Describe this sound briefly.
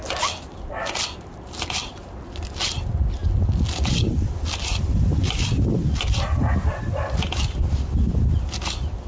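Kitchen knife chopping fresh parsley on a wooden cutting board.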